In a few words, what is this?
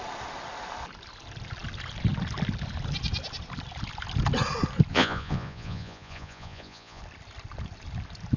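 water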